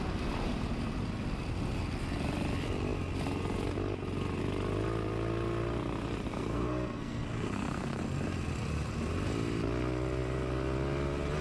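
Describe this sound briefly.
Honda XR100's air-cooled four-stroke single-cylinder engine, heard from on board, running hard. Its pitch rises and falls again and again as the rider opens the throttle on the straights and backs off for the corners.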